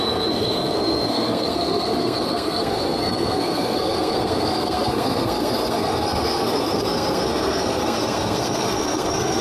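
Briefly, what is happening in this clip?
Small RC turbine jet engine running on Jet A kerosene over a steady rush of exhaust noise. Its whine rises slowly and evenly in pitch throughout as it spools up toward its 98,000 rpm target while the ECU adapts to the new fuel.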